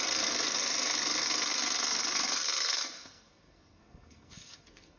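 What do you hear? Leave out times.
A few light clicks.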